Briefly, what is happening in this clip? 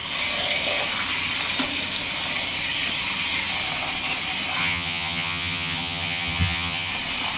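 The tiny electric motor and plastic gearing of a 1:64-scale Nano Racer RC car running as it drives on a laminate floor.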